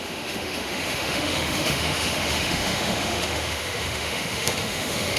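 Model locomotive running on the track out of view, a steady rumble of motor and wheels that grows slightly louder as it approaches, with a few faint ticks.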